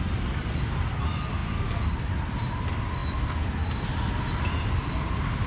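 Busy outdoor market street ambience: people's voices and motor traffic over a steady low rumble. A thin steady whine comes in about two seconds in.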